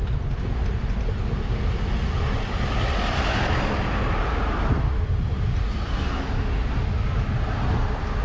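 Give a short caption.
Steady wind rumble on the microphone of a camera moving along a road, with passing cars swelling and fading several times.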